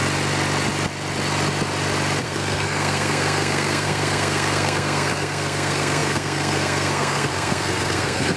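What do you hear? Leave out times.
1981 BMW R65's air-cooled flat-twin engine running steadily at road speed, with heavy wind rush over the bike-mounted microphone.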